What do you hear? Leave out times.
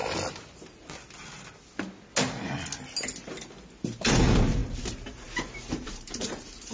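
Knocks and thumps of climbing into a JCB 3DX backhoe loader's cab.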